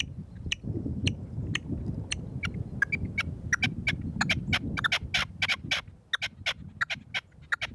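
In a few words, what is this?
partridge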